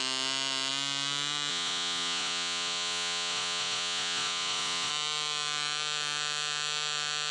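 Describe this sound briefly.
Russian-made MK-17 model diesel (compression-ignition) engine running with its propeller.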